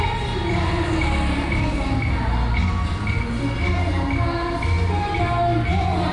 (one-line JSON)
{"title": "石城復興宮, Dongshi Dist., Taichung City - Community party", "date": "2017-11-01 19:53:00", "description": "Community party, traffic sound, Binaural recordings, Sony PCM D100+ Soundman OKM II", "latitude": "24.29", "longitude": "120.79", "altitude": "290", "timezone": "Asia/Taipei"}